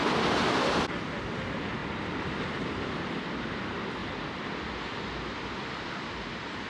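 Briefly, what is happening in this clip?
Surf washing on a sandy beach as an even rushing noise.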